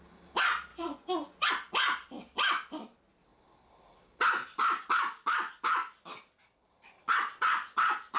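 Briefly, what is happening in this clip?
Small keeshond (German spitz) barking at a hedgehog.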